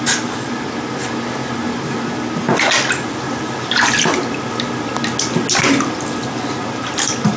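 Bathwater splashing in a few short bursts as a baby moves about in the tub, the loudest about two and a half and five and a half seconds in.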